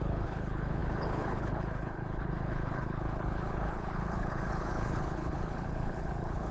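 KTM Duke motorcycle's single-cylinder engine running steadily while cruising at about 35 to 40 km/h, heard through a helmet-mounted mic together with the rush of riding wind.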